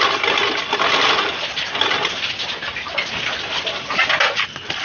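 A well's rope pulley creaking and the rope running over it as a bucket of water is hauled up hand over hand. A sharp knock comes about four seconds in.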